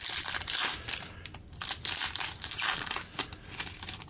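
Foil wrapper of a Bowman Chrome trading card pack being torn open and crinkled by hand, in a run of irregular crackles, loudest just before a second in.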